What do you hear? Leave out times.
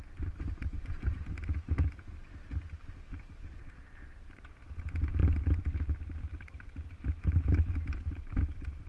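Wind buffeting and rumbling on the microphone of a bike-mounted camera as the mountain bike rides over a rough gravel track, with jolts and rattles from the bumpy surface.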